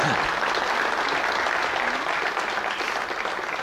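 Audience applauding, a dense steady clapping that eases off slightly near the end.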